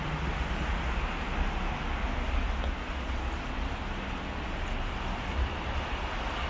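Steady city traffic noise with wind rumbling on the microphone.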